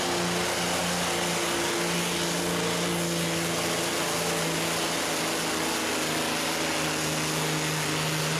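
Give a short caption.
Pro stock semi truck's diesel engine running hard under load as it pulls a weight-transfer sled, with a high whine that rises slowly in pitch.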